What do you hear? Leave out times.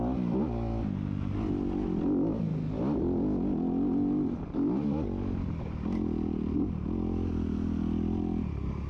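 Dirt bike engine being ridden hard, revving up and falling back over and over with the throttle and gear changes.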